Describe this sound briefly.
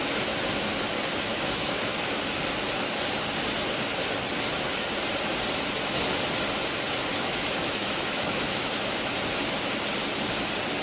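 Fully automatic chain link fence weaving machine running: a loud, steady mechanical clatter with dense, rapid clicking as it weaves wire into diamond mesh.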